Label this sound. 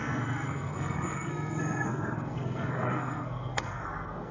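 vehicle engine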